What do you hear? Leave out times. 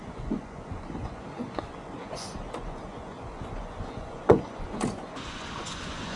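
Loaded fishing kayak being wheeled along a concrete path: a steady low rolling rumble with occasional sharp knocks and rattles from the hull and gear.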